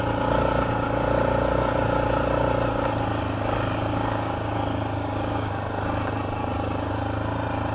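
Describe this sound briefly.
Yamaha sport quad's engine running under throttle while riding on sand, mostly at a steady pitch.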